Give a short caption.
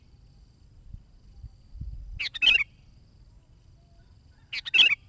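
Sooty-headed bulbul calling.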